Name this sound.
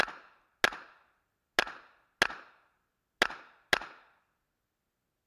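pistol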